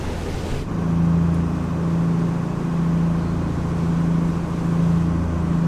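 Old trawler's inboard diesel engines running steadily under way, a constant low drone heard from inside the cabin, starting about a second in after a brief stretch of wind and water noise.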